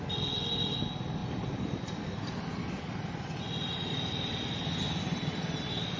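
Steady road and engine noise of travel through town traffic. A high-pitched squeal of several close tones sounds briefly near the start and again from about halfway on.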